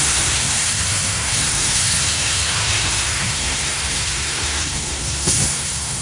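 Water poured from a stainless steel pot splashing onto cast iron grill grates: a steady hiss that slowly fades, with a brief rise near the end.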